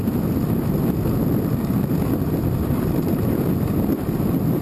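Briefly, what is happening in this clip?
Wind buffeting the microphone of a handlebar-mounted GoPro Hero 2 on a moving bicycle ridden in a strong wind: a loud, steady low rumble.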